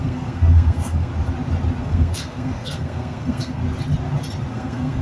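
A boning knife working along a hanging beef hindquarter, with short sharp scrapes and clicks of the blade against bone at irregular moments. Under it runs a steady low hum.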